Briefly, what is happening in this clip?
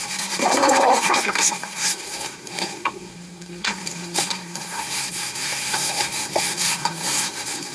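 Beeswax being rubbed onto wooden sled rails: scraping and rubbing with scattered clicks and knocks, over a steady low hum.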